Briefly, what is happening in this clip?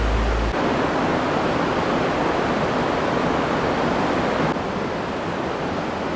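Water falling and rushing over rocks, a steady full hiss.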